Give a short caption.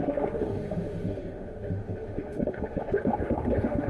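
Scuba divers breathing through regulators, heard underwater.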